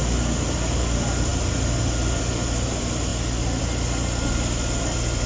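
An engine running steadily at idle, with an even low hum.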